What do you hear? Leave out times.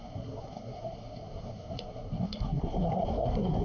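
Scuba diver's exhaled regulator bubbles heard underwater.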